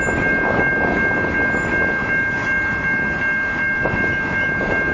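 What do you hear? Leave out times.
Freight train of flatcars and tank cars rolling past close by: a steady rumble of wheels on the rails, swelling and easing, with a steady high whine over it.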